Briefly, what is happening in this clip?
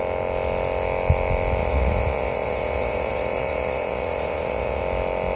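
A steady hum made of several even tones.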